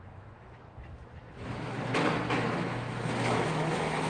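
Metal flatbed hardware-store cart rolling and rattling over a concrete floor, starting a little over one and a half seconds in, with a steady low hum beneath.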